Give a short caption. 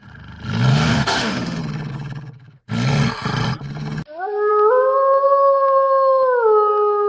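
Wolf growling in two rough bursts.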